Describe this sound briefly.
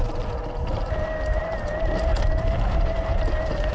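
Sur-Ron Light Bee X electric dirt bike under way on a dirt trail: a faint electric motor whine over tyre and wind rumble.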